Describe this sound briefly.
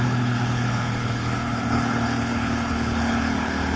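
Porsche Cayman GT4 RS Clubsport's flat-six racing engine heard from inside the cockpit, held in fifth gear.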